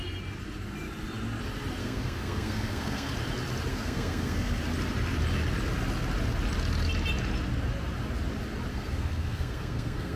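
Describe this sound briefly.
City street traffic: the engines of cars and motorcycles passing.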